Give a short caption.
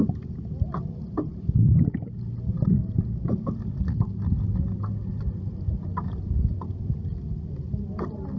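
Muffled underwater swimming-pool sound as heard by a submerged camera: a steady low rumble with many scattered sharp clicks and knocks.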